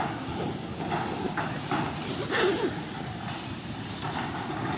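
Macaques moving on a corrugated metal roof: scattered soft taps and a sharp knock about two seconds in, over a steady high-pitched whine.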